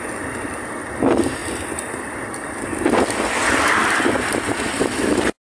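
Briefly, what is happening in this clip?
Steady road and wind noise heard from a moving vehicle.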